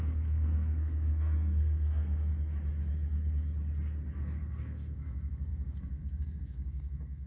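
A steady low hum, easing a little about halfway, under faint soft rustling and small ticks of a steel crochet hook drawing white yarn through single crochet stitches.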